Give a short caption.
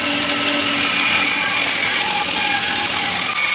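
Dremel benchtop bandsaw running and cutting a curve through a glued-up 2x6 board: a steady motor and blade sound whose tones shift a little as the cut goes.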